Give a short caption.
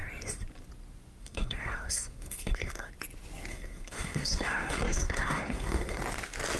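Close-up whispering into a foam-covered microphone, with many soft, sharp mouth clicks between the words.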